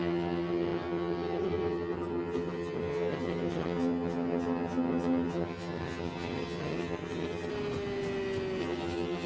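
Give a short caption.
Yamaha R6's inline-four engine at high revs, its pitch rising and falling as the throttle is worked through the bends.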